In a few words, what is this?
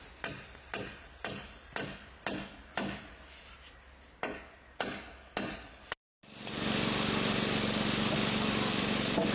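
hammer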